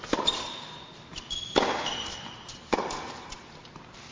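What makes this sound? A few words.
tennis ball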